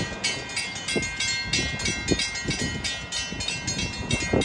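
Railroad grade-crossing warning bell ringing rapidly and evenly, about four to five strikes a second, as the crossing signals flash for an approaching train. Irregular low rumbles run underneath.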